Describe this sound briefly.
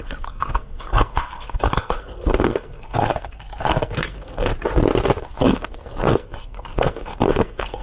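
Hard clear ice being bitten and chewed close to a lapel microphone: a dense run of sharp, irregular crunches and cracks.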